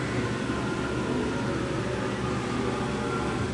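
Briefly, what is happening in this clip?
YCM TV-158B vertical machining center running under power: a steady mechanical hum with faint whines that rise and fall in pitch.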